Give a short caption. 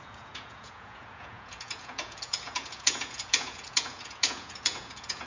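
Engine hoist lifting a small-block Chevrolet V8 out of a car's engine bay: scattered metallic clicks and clanks from the hoist.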